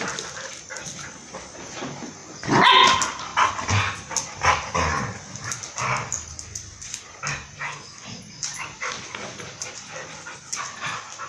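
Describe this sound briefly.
Two dogs playing rough, barking in short irregular bursts.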